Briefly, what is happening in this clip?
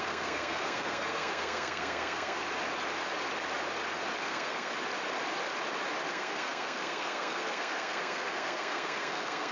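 Rushing water of a shallow, rocky river running over stones.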